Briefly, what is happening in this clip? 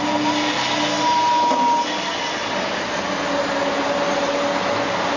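Diesel engines of heavy construction machinery, an excavator and a dump truck, running steadily with a continuous hum.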